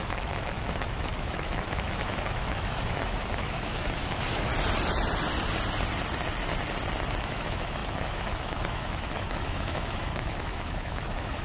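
Steady, even rush of heavy rain falling during a cyclone downpour.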